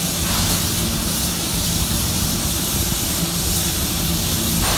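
C56 steam locomotive standing with steam hissing steadily, a constant high hiss over a steady low hum.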